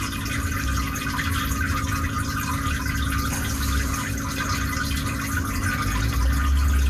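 Turtle tank's water filter running: a steady trickle and drip of water over a low, steady hum.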